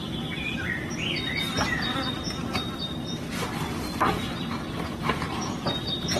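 A page of a picture book being turned, with a sharp papery flick about three and a half seconds in, over faint high chirping.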